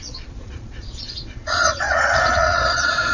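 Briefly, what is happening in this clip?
Birds calling.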